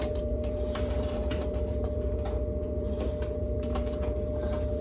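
Light, irregular clicks and taps of chopped vegetables (celery, onion, green and red pepper) being gathered by hand off a cutting board and dropped into a cooking pot, over a steady hum.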